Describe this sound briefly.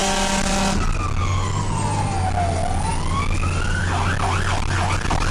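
Fire engine's warning devices heard from inside the cab.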